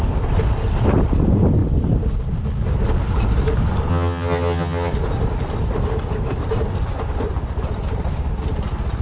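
Vehicle engine running under a low, continuous rumble of road noise while driving slowly over a rough, bumpy dirt track, with a steady hum throughout.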